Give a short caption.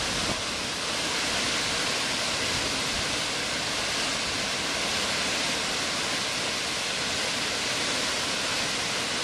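Waterfall pouring over a wide rock ledge into churning white water: a steady, even rush of falling water.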